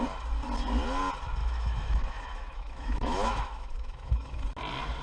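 Off-road enduro motorcycle engine revving up and down in short bursts on rough rocky ground, with a sharp rev about three and a half seconds in. Stones clatter and scrape under the bike.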